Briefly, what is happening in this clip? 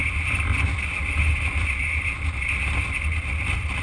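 Motorcycle engine running steadily at cruising speed on a gravel road, with wind rushing over the microphone.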